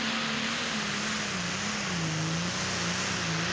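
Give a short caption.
International Harvester limited pro stock pulling tractor's turbocharged diesel engine running flat out under the weight-transfer sled. Its pitch wavers and slowly sags lower as the sled's load pulls the engine down.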